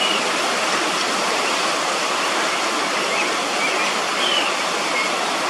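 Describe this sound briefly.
Steady rushing outdoor background noise with a few faint, short, high bird chirps now and then.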